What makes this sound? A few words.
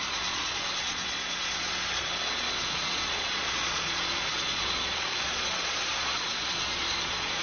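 cylinder hone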